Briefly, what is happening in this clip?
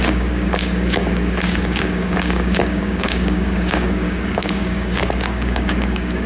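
A paper squishy wrapped in clear tape, squeezed and pressed in the hands.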